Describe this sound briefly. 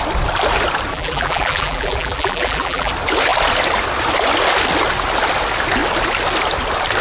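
Nature-sound ambience of running, splashing water.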